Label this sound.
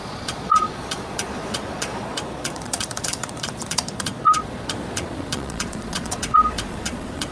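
click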